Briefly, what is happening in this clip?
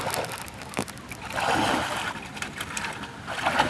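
Water splashing and swamp plants rustling as a person wades through a shallow weedy swamp, in several uneven surges.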